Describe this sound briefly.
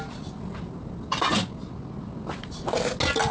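Bread dough ingredients being mixed by hand in a large stainless steel bowl.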